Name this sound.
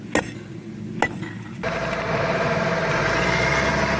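gunshot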